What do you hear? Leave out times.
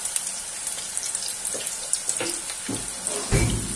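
Onion patties sizzling steadily in hot vegetable oil in a frying pan. Now and then a spoon clatters and scrapes in the pan.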